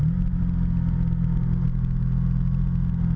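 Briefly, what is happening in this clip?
Ducati motorcycle's V-twin engine running steadily at cruising speed, heard from the rider's seat.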